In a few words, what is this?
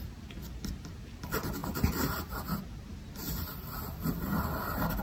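pencil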